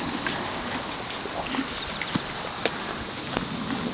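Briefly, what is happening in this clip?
A horse walking on pasture grass.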